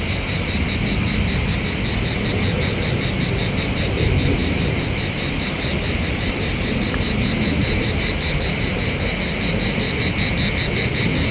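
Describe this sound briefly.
Insects chirring steadily in a high, fast-pulsing drone, with a low rumble underneath.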